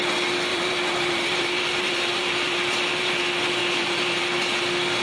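72-head rotary glass bottle washing machine running steadily: an even mechanical whir with a constant hum, mixed with the hiss of water jets spraying the bottles.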